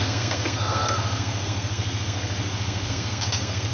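A steady low background hum, with a few faint short clicks.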